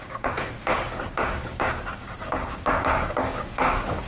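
Chalk writing on a blackboard: about nine short strokes, each starting with a sharp tap and trailing into a brief scrape, roughly two a second.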